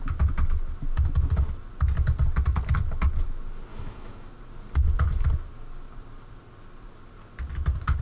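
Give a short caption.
Typing on a computer keyboard: irregular runs of keystroke clicks.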